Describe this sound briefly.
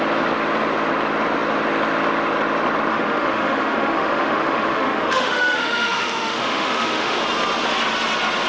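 Sawmill machinery running with a steady drone.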